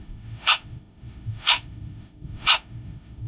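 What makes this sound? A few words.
clock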